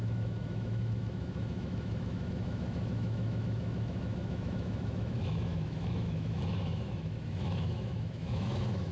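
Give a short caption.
Bugatti Veyron 16.4's quad-turbo W16 engine idling with a steady low pulse.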